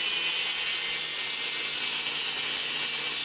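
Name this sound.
bandsaw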